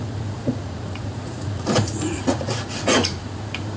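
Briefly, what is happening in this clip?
Large kitchen knife chopping cooked meat on a plastic cutting board: irregular sharp knocks of the blade hitting the board, some coming in quick clusters of two or three.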